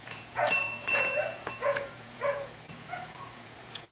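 A metal spoon clinking against a ceramic bowl, two sharp strikes about a second in, each ringing briefly. Short high-pitched yelps repeat every half second or so in the background.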